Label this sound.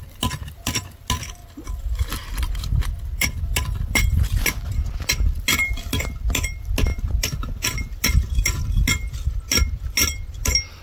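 tapping on concrete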